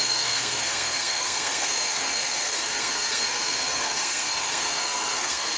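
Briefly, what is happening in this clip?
Steady hiss of steam from a standing steam locomotive, with a thin high tone running through it.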